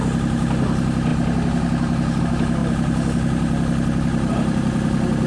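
Kubota mini excavator's diesel engine running steadily while the arm digs a trench.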